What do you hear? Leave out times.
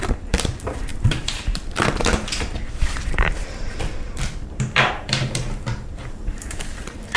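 Tarot cards being picked up and slid across a tabletop and gathered into a stack, with a steady run of irregular light clicks and taps.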